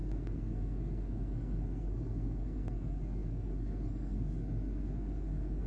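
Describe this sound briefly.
Steady low engine and road rumble heard from inside a car's cabin, even in level, with no break.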